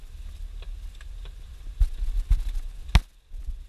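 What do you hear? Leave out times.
Suzuki Jimny running in low gear, heard from inside the cabin as it drives over a rutted dirt road.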